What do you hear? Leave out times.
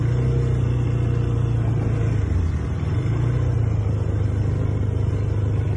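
ATV engine running while riding over a dirt trail, heard close from the handlebars. Its note rises and falls several times as the throttle opens and eases, over a steady rush of wind and tyre noise.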